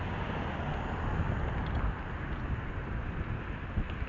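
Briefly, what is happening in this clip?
Steady rush of wind and road noise on a handlebar-mounted action camera's microphone while cycling, with a low rumble from the tyres on the pavement and a few faint ticks.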